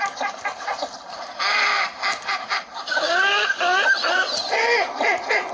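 Several northern shoveler ducks calling: rapid runs of short clucking notes, about five a second, with several longer calls overlapping at different pitches around the middle.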